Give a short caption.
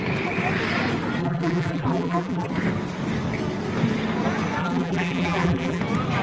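Busy ice rink: voices of many skaters chattering over a steady scraping hiss of ice skate blades gliding on the ice.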